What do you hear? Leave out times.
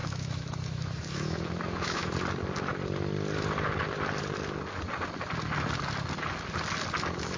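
Motorcycle engine running at road speed, its pitch rising and easing off as the throttle changes, with wind buffeting the microphone.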